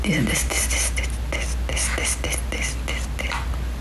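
A young woman speaking softly under her breath, mostly whispered, with a short voiced sound dropping in pitch about a third of a second in. A steady low hum lies underneath.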